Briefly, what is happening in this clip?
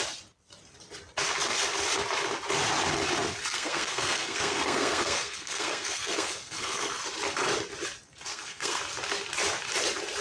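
Paper wrapping rustling and crinkling as it is pulled off a potted Monstera.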